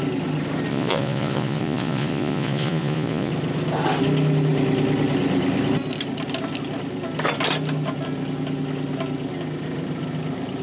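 Volvo EC20 mini excavator's diesel engine running steadily, heard from inside the cab while the arm moves the hanging wood-splitter attachment, with a few sharp knocks. The engine gets a little quieter about five and a half seconds in.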